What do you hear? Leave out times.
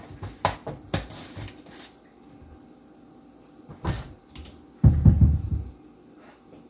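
Eggs being beaten in a bowl.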